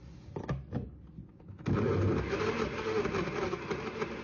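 Countertop blender with a glass jar switched on about two seconds in, running at speed as it blends frozen banana into milk. A few light knocks come before it starts.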